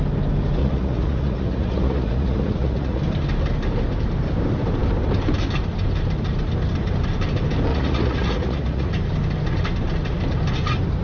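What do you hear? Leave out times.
Electric rack train of the Schynige Platte Railway running downhill, heard from the driver's cab. A steady low drone runs throughout, with short clicks and knocks at irregular intervals.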